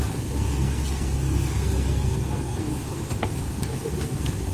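Outdoor street-market ambience: a steady low rumble under faint chatter of a crowd, with one brief sharp click about three and a half seconds in.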